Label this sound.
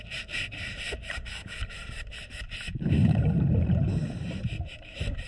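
hull scraping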